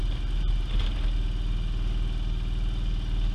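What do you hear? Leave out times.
Touring motorcycle's engine running steadily at road speed, heard from the rider's seat behind the fairing.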